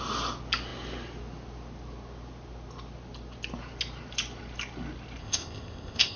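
Soft lip smacks and tongue clicks as a man savours a sip of tequila: a string of small sharp clicks from about halfway on, after a faint breath near the start.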